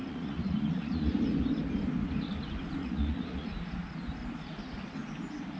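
Small birds chirping faintly, many short high calls scattered throughout, over a low steady rumble.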